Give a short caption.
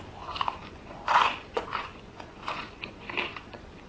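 Eating close to the microphone: faint mouth clicks and quiet chewing.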